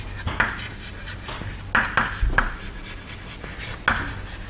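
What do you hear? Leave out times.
Chalk writing on a blackboard: a string of irregular sharp taps and short scrapes as the chalk strikes and drags across the board, about a dozen in all.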